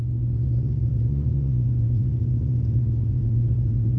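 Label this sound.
boat engine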